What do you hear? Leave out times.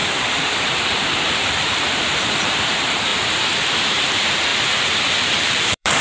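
Waterfall.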